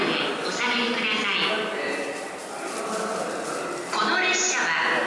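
Platform public-address announcement in Japanese: a spoken voice over the station speakers, with a quieter pause in the middle.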